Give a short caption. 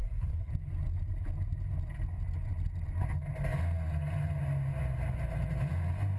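Racing go-kart engine heard onboard while lapping, its pitch rising and falling over and over with the throttle.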